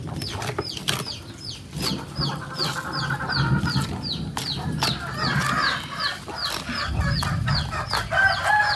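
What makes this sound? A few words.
rooster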